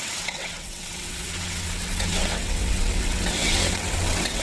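Fried rice sizzling in a metal wok as a spatula scrapes and tosses it against the pan. A low steady hum comes in underneath about half a second in.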